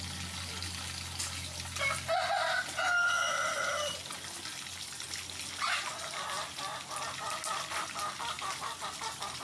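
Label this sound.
rooster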